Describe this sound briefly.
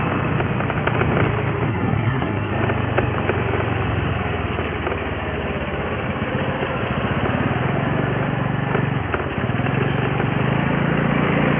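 A small motorbike engine running while riding, its pitch rising and falling with the throttle, under a steady rushing noise.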